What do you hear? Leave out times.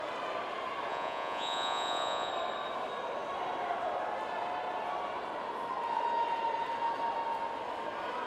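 Spectators at a swimming race cheering and shouting over one another in a steady, indistinct wash of voices.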